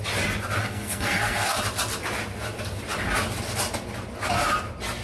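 Dishes and utensils being handled at a kitchen sink while washing up, with scraping and rubbing noises and one sharper knock about four and a half seconds in.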